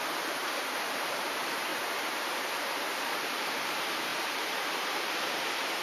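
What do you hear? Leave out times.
Steady rush of water falling from a concrete dam, an even, unbroken noise.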